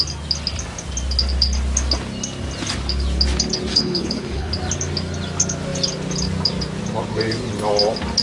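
Insects chirping in short, high-pitched pulses that repeat unevenly all through, typical of crickets, with a low rumble coming and going in the first half.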